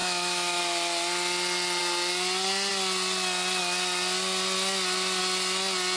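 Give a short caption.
Chainsaw cutting through a pine log into firewood rounds.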